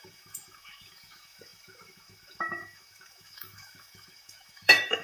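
A spatula stirring fried paneer cubes through thick masala in a kadai: faint soft scrapes and taps, with a sharp knock near the end.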